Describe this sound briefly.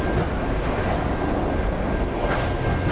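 A long freight train of autorack cars passing close at track speed, with a steady heavy rumble of wheels on rail. Over it come scattered sharp clanks and short high squeals, and a faint steady high whine.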